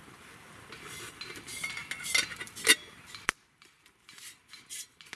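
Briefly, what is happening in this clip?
Metal camp pot and its lid clinking and knocking as they are handled on a wood fire.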